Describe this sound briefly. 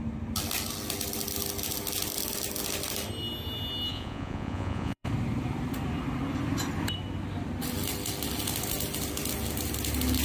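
Stick (arc) welder tack-welding steel bars onto a grill frame.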